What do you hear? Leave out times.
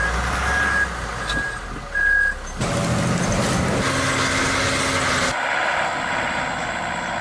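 Heavy vehicle engines running.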